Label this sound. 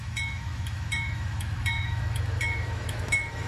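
freight train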